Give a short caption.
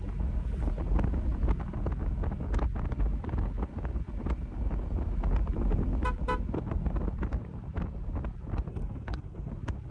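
Motorcycle running at road speed with engine and wind noise as it slows down.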